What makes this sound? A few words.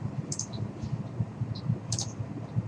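computer mouse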